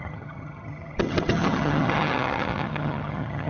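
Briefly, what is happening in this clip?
Professional aerial fireworks display.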